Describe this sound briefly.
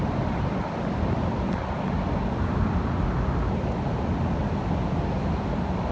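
Steady low outdoor rumble with no distinct events, the kind of hum typical of an urban plaza.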